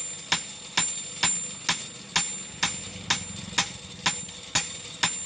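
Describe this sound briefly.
A hand hammer striking a broad steel chopping blade on a steel block anvil.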